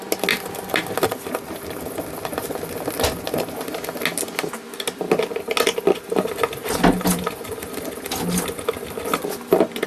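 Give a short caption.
Small screws being set and driven by hand with a screwdriver into a cordless drill's plastic housing: an uneven run of small clicks, taps and scrapes of metal on plastic.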